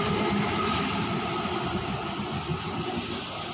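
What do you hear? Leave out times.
Electric suburban passenger train moving away along the platform, its rumble fading steadily as the last cars leave.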